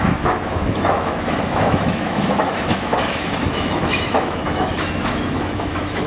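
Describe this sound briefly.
Demolition excavator's grab tearing into a building.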